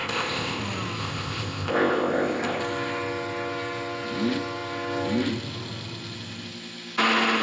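A train horn blowing long blasts of several pitches sounding together, the pitch sagging as each blast ends, over a steady low hum: one long blast of about four seconds, then a short one, then another starting near the end.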